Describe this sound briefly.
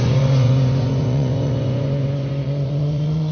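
Motorcycle engines rolling through a hairpin bend, one bike after another. Each engine note holds steady or glides up and down in pitch through the corner.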